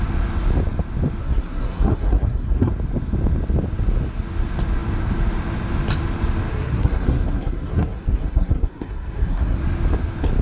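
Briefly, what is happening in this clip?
Komatsu PC220 LC excavator's diesel engine running steadily with a steady hum from its hydraulics.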